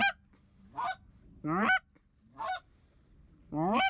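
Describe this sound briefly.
Goose honks and clucks, loud and close.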